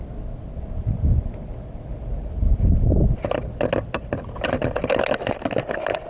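A camera on its tripod being knocked and handled: a low rumble of handling noise on the microphone, then from about three and a half seconds a fast run of clicks, knocks and rattles, loudest near the end.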